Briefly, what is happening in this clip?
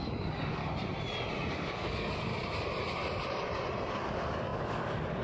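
Jet fighter flying past, its engine noise a loud, steady rush.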